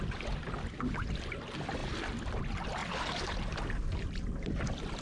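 Water slapping and splashing against a kayak hull at sea, with irregular small knocks and wind rumbling on the microphone.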